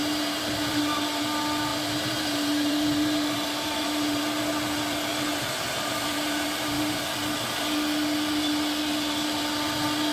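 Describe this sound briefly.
CNC router spindle running at a steady high speed with a constant whine while its bit carves a relief pattern into a wooden panel.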